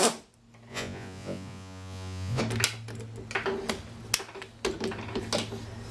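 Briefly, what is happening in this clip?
Pneumatic impact wrench hammering in a string of short bursts on the nut of a lawn mower's drive pulley, trying to break it loose so the pulley can come off.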